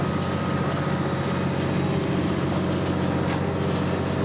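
Fire trucks' engines running steadily to power the pumps and aerial ladders. The drone is unbroken, under a constant rushing noise.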